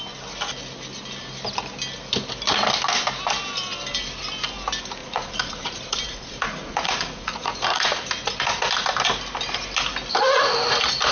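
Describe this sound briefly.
Small plastic and die-cast parts of a toy model school bus clicking and tapping irregularly as they are handled and snapped together.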